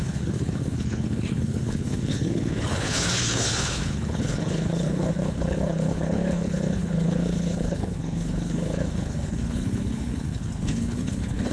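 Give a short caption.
ATV engines idling steadily close by, with the pitch rising and falling now and then as they are revved.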